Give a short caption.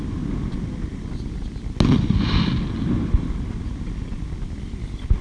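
Aerial fireworks shells bursting.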